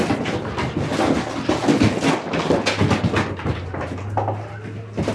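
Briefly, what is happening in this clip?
A young German Shepherd chasing and lunging at a flirt-pole lure: rapid scuffling and scraping of paws and the lure on concrete and gravel.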